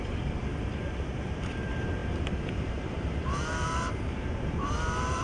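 Steady outdoor crowd and wind ambience, with two short harsh pitched blasts, one a little past halfway and one near the end.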